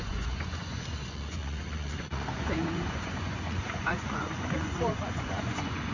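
A low steady rumble for the first couple of seconds, then faint voices of people talking in the background.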